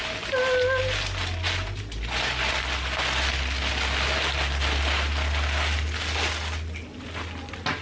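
Packaging rustling and crinkling as a parcel is unwrapped by hand, dense and crackly, with a low hum underneath for most of it and a sharp click near the end.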